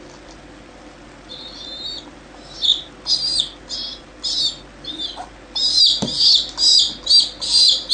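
Baby pigeon (squab) begging, a run of short, high squeaky peeps. They start faint and sparse, then grow louder and come about two or three a second from about three seconds in.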